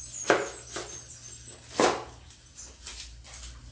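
Paper receipt being handled and unfolded, crinkling, with two sharp crackles about half a second and two seconds in and fainter rustles after.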